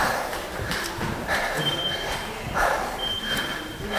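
A stair runner breathing hard from the exertion of the climb, a loud breath about every second and a half, with footsteps on concrete stairs.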